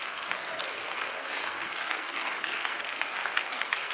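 Congregation applauding, with a few voices calling out over the clapping; sharper individual claps come through near the end.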